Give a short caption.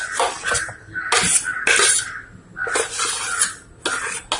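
Steel spoon scraping thick ground urad dal batter out of a steel bowl into a larger steel pot: a long run of irregular metal-on-metal scrapes and clinks.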